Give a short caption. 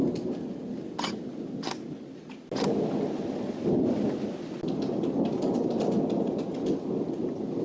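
Thunderstorm: steady rain with rumbling thunder that swells several times, and a few sharp clicks of close drops.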